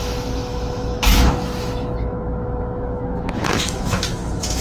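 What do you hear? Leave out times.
Running noise inside an M7 electric railcar, a steady hum with a faint constant tone.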